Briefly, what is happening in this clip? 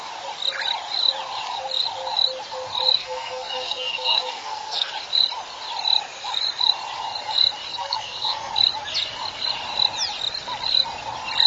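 Dusk insect chorus.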